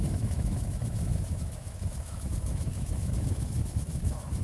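Wind buffeting the microphone, an uneven low rumble, over a steady high-pitched hiss.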